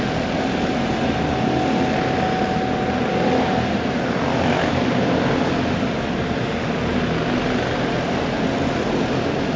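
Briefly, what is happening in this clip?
Several racing karts with box-stock Predator single-cylinder engines running laps inside an indoor arena: a steady, blended engine drone whose pitch swings up and down a few times as karts accelerate out of the turns.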